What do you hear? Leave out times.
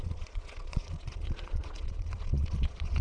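Riding noise from a handlebar-mounted action camera on a mountain bike rolling over a gravel track: a rough low rumble of wind on the microphone, with the bike's tyres and frame rattling and knocking.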